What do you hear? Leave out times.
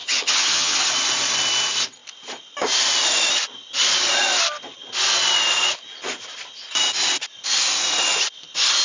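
Power tools working wood.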